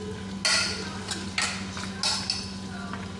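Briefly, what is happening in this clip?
A serving utensil knocking and scraping against a pot as rice is scooped out onto paper plates: scattered clinks and taps.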